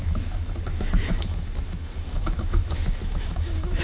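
Computer keyboard typing, faint, a run of irregular quiet key clicks.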